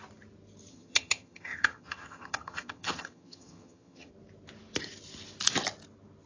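Small plastic containers being handled and opened: a run of sharp plastic clicks and crinkles, with the loudest crackling bursts a little after halfway, as a clear container of foam beads is squeezed.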